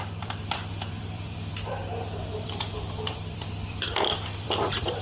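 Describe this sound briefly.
Small screwdriver driving screws back into an HP ProBook 440 G5 laptop after a keyboard change: scattered sharp metal clicks and taps.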